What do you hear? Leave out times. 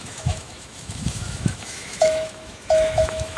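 Camels feeding on a fence of dry thorn brush: faint, scattered low crunching and rustling.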